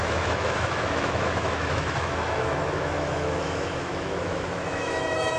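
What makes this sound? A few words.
train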